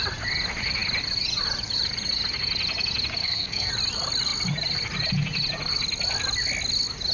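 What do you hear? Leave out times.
Pond chorus of frogs, insects and birds.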